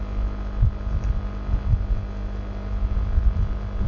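Steady electrical hum and low rumble in the sound system, with no speech.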